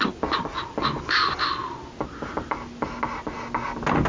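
Marker pen drawing on a sheet: a string of short scratchy strokes and light taps of the tip, faint.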